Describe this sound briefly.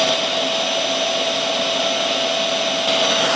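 Makita DVC150L hybrid vacuum cleaner running on mains power with its inlet sealed by a suction gauge: the motor spins up with a rising whine, runs steadily.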